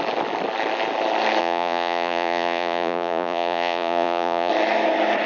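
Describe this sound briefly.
Gyroplane's engine and rear pusher propeller running steadily as it taxis, with a steady engine drone over a propeller hiss that gradually grows louder.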